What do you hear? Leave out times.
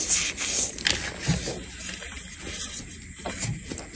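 Hands crumbling and squeezing a block of gym chalk and dried cornstarch paste, with soft crunching, powdery rubbing and scattered small crackles.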